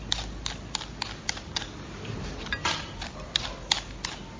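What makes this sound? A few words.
vegetable peeler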